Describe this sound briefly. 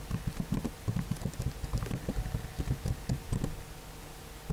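Computer keyboard typing.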